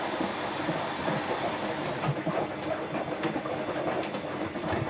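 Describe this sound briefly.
Bosch Exxcel WFO2464 front-loading washing machine filling for its first rinse: a steady hiss of water running in through the fill valve and down the door.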